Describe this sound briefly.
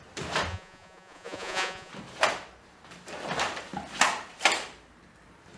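Barefoot karate kata on a wooden floor: sharp snaps and swishes of the cotton gi with each strike, and thumps and scuffs of feet stepping and stamping, about nine sudden sounds in irregular clusters.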